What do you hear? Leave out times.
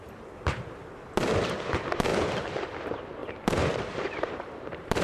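Argento Capri firework battery firing a sequence of shots.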